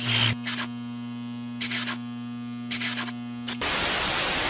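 Electrical buzzing hum broken by short crackles of static, then from about four seconds in a steady loud hiss of TV static (white noise).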